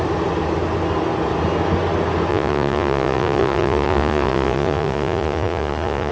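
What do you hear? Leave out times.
Truck engine and road noise heard from inside the cab: a steady low drone that grows slightly louder.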